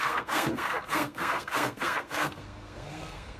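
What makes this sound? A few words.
handsaw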